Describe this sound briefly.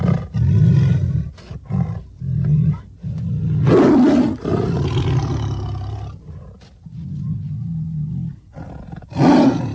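Tiger roars and snarling growls in a long string of loud outbursts over a continuous low rumble, broken by a few short pauses.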